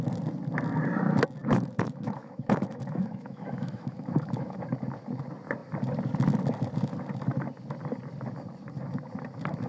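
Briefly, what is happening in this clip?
Mountain bike rolling over a rough dirt trail.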